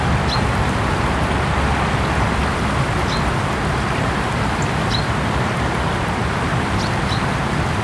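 Shallow river water rushing steadily past reed banks, with a few short, high bird chirps scattered through.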